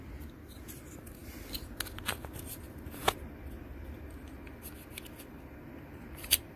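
Scattered light clicks and handling noises over a steady low hum from a running desktop computer, with the sharpest clicks about three and a half seconds in and about six and a half seconds in.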